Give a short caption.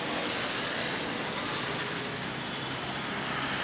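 Road traffic on a busy multi-lane street: cars and motorcycles driving past, a continuous engine and tyre noise that swells as vehicles go by.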